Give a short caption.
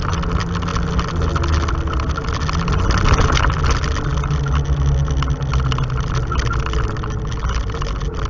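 Off-road vehicle engine running steadily under way on a dirt road, with road and wind noise.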